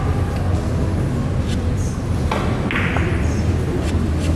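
Two sharp clicks about half a second apart near the middle, typical of ivory-hard billiard balls striking, over a steady low hall hum.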